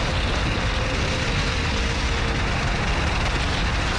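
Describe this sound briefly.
Steady rush of wind on the microphone and tyre noise from an SUV driving along a wet gravel road, its front tyre hissing through the wet surface and throwing up spray.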